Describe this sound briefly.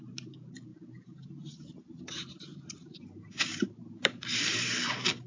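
Two-ply linen thread being drawn through stitch holes in thin kangaroo-hide leather.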